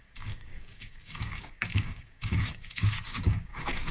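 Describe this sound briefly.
Stone pestle grinding and pounding wild garlic seeds with coarse salt and oil in a stone mortar.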